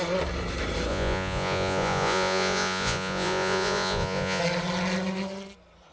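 Hyundai i20 R5 rally car's 1.6-litre turbocharged four-cylinder engine at speed, its pitch rising and falling through gear changes, with one sharp crack about three seconds in. The sound cuts off suddenly near the end.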